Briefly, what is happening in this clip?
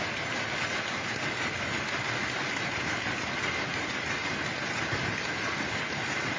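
Many power looms running together, weaving cloth: a loud, steady, dense mechanical clatter with no pause.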